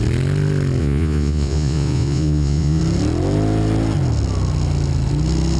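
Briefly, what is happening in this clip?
ATV engine running under way, its pitch rising and falling with the throttle.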